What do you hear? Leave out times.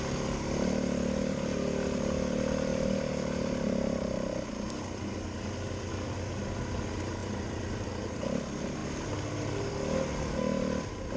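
Enduro dirt bike engine running as the bike is ridden along a trail, its pitch rising and falling with the throttle.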